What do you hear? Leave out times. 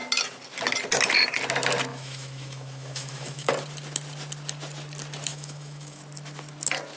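Metal parts of an old Soviet drill press clanking and clinking as they are handled and taken apart: irregular knocks and rattles, some sharp and loud.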